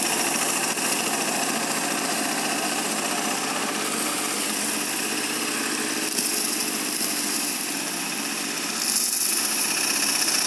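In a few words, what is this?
engine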